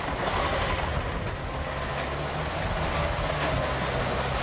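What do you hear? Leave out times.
Diesel engine of a Volvo BM A25B articulated dump truck running loudly and steadily as it drives across the site, with a few faint knocks.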